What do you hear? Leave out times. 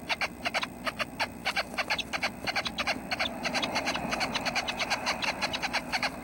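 Red-breasted nuthatch nestlings calling inside the nest cavity.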